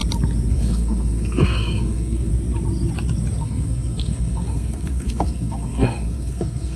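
Clothing rustle and handling noise with scattered light clicks over a low steady rumble, with a couple of brief faint calls in the background.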